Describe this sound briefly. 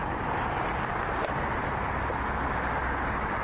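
Steady road-traffic noise: a continuous wash of tyre and engine sound with a low rumble, and a few faint clicks.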